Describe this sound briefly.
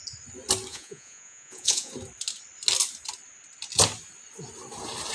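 Freshly sawn red meranti planks being handled and stacked: several sharp wooden knocks.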